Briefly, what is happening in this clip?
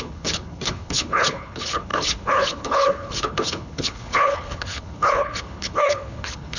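A dog barking repeatedly, about a dozen short barks in loose runs. Under them are quick scraping ticks of a handheld sharpener drawn along the edge of a plastic CD.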